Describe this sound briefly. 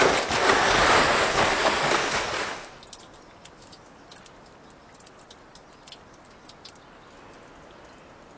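Footsteps sloshing and splashing through waterlogged, thawing snow and meltwater, deep enough to fill the boots, in uneven heavy surges.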